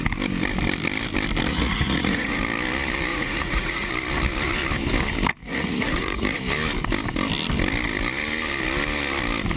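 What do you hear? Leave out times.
Yamaha sport quad's engine heard from its onboard camera, revving up and falling off again and again as it accelerates out of corners and over the track.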